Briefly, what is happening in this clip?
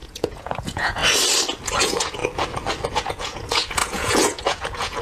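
Close-miked chewing of spicy beef tripe: steady wet, clicking mouth sounds.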